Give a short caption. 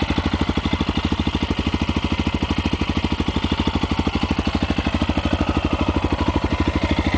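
Yamaha XT660 Ténéré's single-cylinder four-stroke engine idling steadily through a LeoVince aftermarket exhaust with the dB killer fitted.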